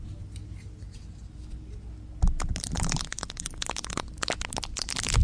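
ASMR sounds close to a microphone: a low hum with a few soft clicks, then, about two and a half seconds in, a sudden loud run of rapid crackling, scratching and tapping.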